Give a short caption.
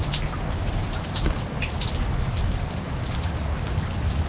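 Steady rain falling on a garden and wet concrete walkway, with many separate drop hits ticking close by and a low steady rumble underneath.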